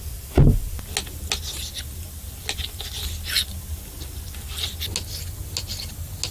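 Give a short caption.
Kitchen knife dicing raw chicken breast on a marble cutting board: sharp, irregular taps of the blade striking the stone, over a low steady hum.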